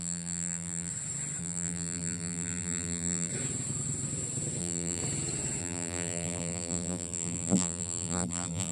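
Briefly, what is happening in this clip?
Insects droning steadily at one high pitch, like crickets.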